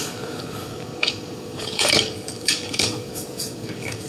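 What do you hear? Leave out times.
Telescopic aluminium ladder being unhooked and collapsed section by section: a series of separate metallic clicks and knocks at irregular intervals.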